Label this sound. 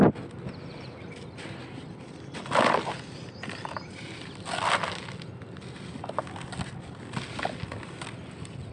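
charcoal balls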